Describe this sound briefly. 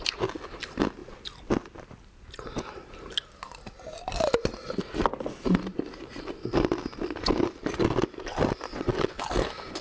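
Close-up crunching and chewing of frozen ice rings: dense, rapid crackling crunches as the ice is bitten and ground between the teeth, with a couple of short pauses.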